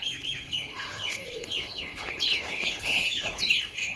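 Small birds chirping: a quick run of short, high chirps, several a second, growing busier in the second half.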